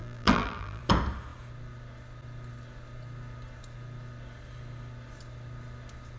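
Two sharp metallic clicks about two-thirds of a second apart, each ringing briefly, as a steel snap ring is set with snap ring pliers onto a planet gear post of a torque hub final drive's outer gear set. A faint single click follows near the end.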